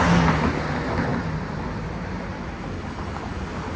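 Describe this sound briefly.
City road traffic.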